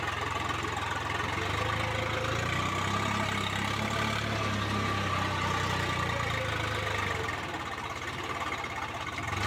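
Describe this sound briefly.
Farm tractor's diesel engine running steadily as the tractor is driven, its pitch sagging and recovering a few times.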